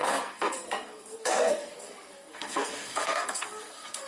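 Several short clinks and knocks of dishes and kitchen utensils being handled and set down, spread over a few seconds. No motor runs.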